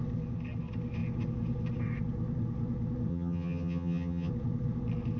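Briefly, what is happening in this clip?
Barge's inboard engine idling steadily with an even low rumble.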